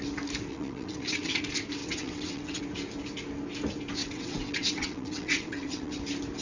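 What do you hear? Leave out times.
Catalan sheepdog puppies scuffling around a wicker dog basket, their claws pattering and clicking irregularly on a laminate floor and the wicker, over a steady low hum.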